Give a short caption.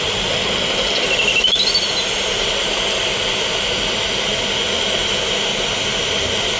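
Steady hiss, with two short chirps that rise and fall in pitch.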